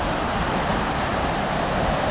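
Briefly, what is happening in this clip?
Surf breaking and washing up a sandy beach in a steady rush, with wind buffeting the microphone in low rumbling gusts.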